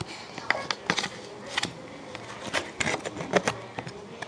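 O-Pee-Chee hockey trading cards being flipped and shuffled by hand: irregular light snaps and slides of card against card, coming more often in the second half.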